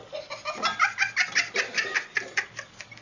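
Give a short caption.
A person laughing hard in quick repeated bursts.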